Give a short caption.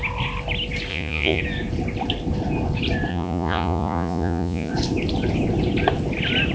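Wild birds chirping and calling, many short overlapping calls.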